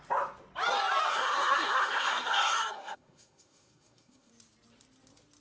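A dog barking a couple of times, then loud overlapping laughter and shrieking from several people for about two and a half seconds, cut off abruptly.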